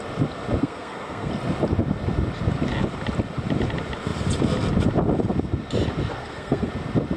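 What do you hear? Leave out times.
Wind buffeting the camcorder microphone on an open boat, in gusts that rise and fall, over the wash of choppy sea water.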